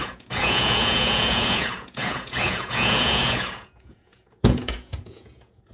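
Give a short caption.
Ninja electric food chopper's motor pulsed in short bursts, chopping tomatoes, cilantro and peppers.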